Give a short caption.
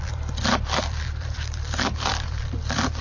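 Kitchen knife chopping green onions on a wooden cutting board.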